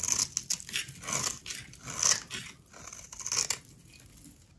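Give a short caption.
Dry soap being cut, crisp crackling and crunching strokes in about five spells with short pauses between.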